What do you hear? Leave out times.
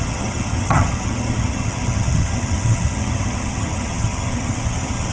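Basketball thuds on an outdoor court: four sharp, separate knocks of the ball, spread unevenly.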